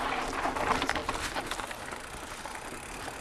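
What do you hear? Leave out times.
Haibike SDURO HardNine 1.5 hardtail e-mountain bike rolling downhill on a dirt trail.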